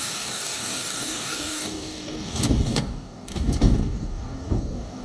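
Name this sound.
welding machine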